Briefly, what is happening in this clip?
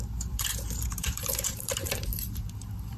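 A blade shaving thin slices off a hard bar of green neem soap, with dense, irregular crisp scraping and crackling as the dry flakes break away.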